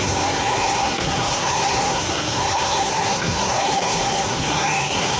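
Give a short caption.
Steam pumping station machinery running: a steady mechanical hiss and rumble with a constant high hum.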